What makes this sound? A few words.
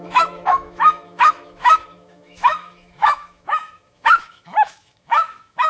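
dog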